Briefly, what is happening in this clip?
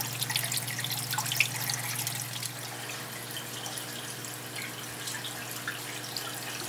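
Water trickling and splashing in a small stream running down through a planted terrarium from a glass jar-type outlet fed by a submersible pump, with many small drips and a steady low hum underneath.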